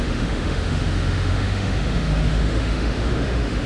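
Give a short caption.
City street ambience: a steady low rumble with an even hiss over it, and no single sound standing out.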